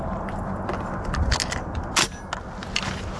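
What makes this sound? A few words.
shotgun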